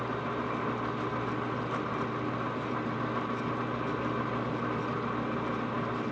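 Metal lathe running under power feed on a single-point threading pass, cutting a 14 TPI thread; a steady machine hum with gear whine, unchanging through the pass.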